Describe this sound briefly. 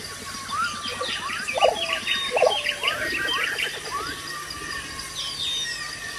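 Forest animal chorus: many short chirping calls sweeping up and down in pitch, over a steady high insect-like hum.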